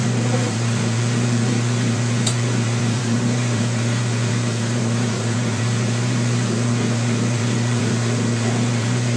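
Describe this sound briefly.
Whirlpool Heavy Duty Super Capacity top-loading washing machine running: a steady, loud motor hum with a whirring wash noise over it, unchanging throughout.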